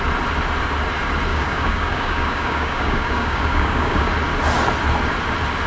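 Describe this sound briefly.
2012 VW GTI's stock exhaust from its 2.0-litre turbo four, heard from the rear hatch.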